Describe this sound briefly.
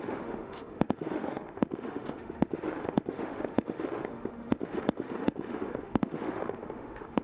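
Aerial fireworks bursting overhead: a continuous stream of sharp bangs and dense crackling with no letup.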